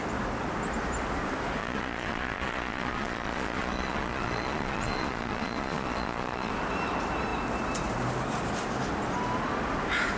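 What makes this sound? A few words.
bird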